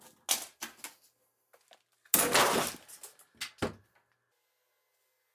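A few light clatters as plastic filament spools are set onto a loaded swing, then about two seconds in a loud crash as the carbon-fibre nylon 3D-printed hook breaks and the swing with its dumbbells, medicine balls and filament spools drops to the floor, followed by one more thump just before four seconds in.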